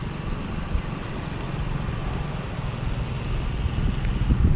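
Wind rumbling on the microphone of a phone carried on a moving bicycle, over a steady high hiss that cuts off near the end.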